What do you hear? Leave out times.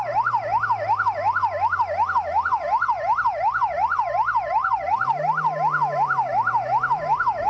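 A fast yelp siren sweeping rapidly up and down.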